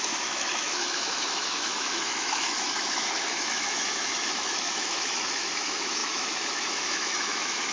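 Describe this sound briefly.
Steady rush of muddy river water pouring through and over a bamboo-slat fence weir.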